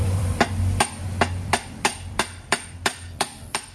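Ball-peen hammer tapping a bearing onto an ESR1 racing camshaft wrapped in a rag: a steady series of sharp metal strikes, about three a second, starting about half a second in.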